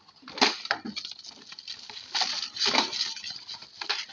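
Plastic wrapping and cardboard packaging of a new head gasket being handled: irregular crinkling and rustling with a few sharper clicks.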